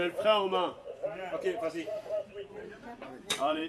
Mont-Saint-Guibert, Belgique - Soapbox race
A soapbox race. This is the departure lane of this race. Gravity racer are slowly beginning to drive.
Mont-Saint-Guibert, Belgium, 13 September 2015